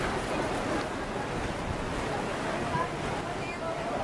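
Heavy rain pouring down steadily in a loud, even hiss, heard from under a tent canopy, with faint voices.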